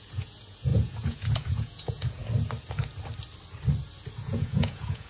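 Wooden pestle pounding and working a thick eggplant stew in a ridged earthenware asanka to mix peanut butter through it, giving a steady rhythm of low, soft thuds, two to three a second, with light scraping clicks.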